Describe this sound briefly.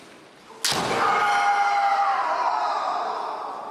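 Kendo bout: light clacks of bamboo shinai early on.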